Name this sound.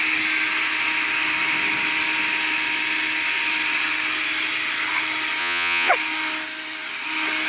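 leaf blower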